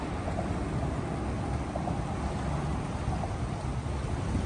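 Wind buffeting the microphone outdoors: a steady rush heavy in the low end that swells and dips unevenly, with no clear breaks.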